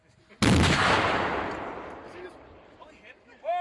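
An M777 155 mm towed howitzer fires about half a second in: one sudden blast whose rumbling echo dies away over the next two to three seconds.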